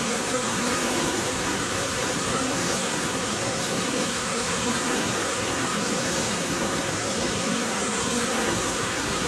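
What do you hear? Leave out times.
Steady, unbroken hum of many honeybees buzzing together, with an airy hiss over it.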